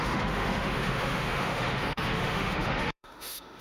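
Loud steady rushing noise inside a car cabin, cutting off abruptly about three seconds in.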